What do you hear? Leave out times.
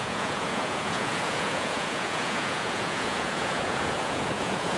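Small sea waves breaking and washing up a sandy beach: a steady rush of surf with slight swells.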